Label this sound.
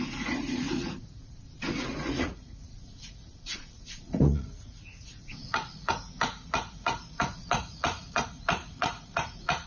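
hammer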